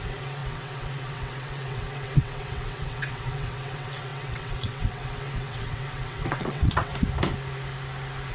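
Plastic parts of a pressure washer spray gun clicking and knocking as they are handled and pulled apart: a single sharp knock, then a quick cluster of clicks a few seconds later, over a steady low hum.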